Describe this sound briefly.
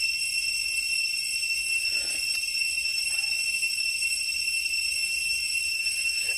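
Steady high-pitched insect drone from the surrounding forest.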